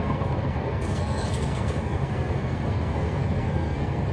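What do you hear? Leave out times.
Diesel engine of a NABI 416.15 transit bus (Cummins ISL9 with ZF Ecolife automatic), heard from inside the bus, running steadily with a low rumble.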